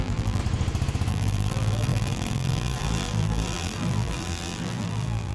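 Honda CD 70's 72 cc four-stroke single-cylinder air-cooled engine running, heard at the chrome silencer outlet. It puts out a steady putter at first, is revved up from about one and a half seconds in, and drops away near the end.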